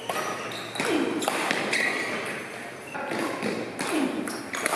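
Table tennis rally: a celluloid ball clicking repeatedly off the rackets and the tabletop, hit after hit.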